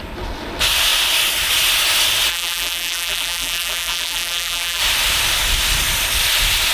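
Oxy-acetylene cutting torch melting through an aluminum AR-15 lower receiver: a lower flame hiss, then about a second and a half in a sudden jump to a loud, steady hiss as the torch's cutting oxygen stream is opened.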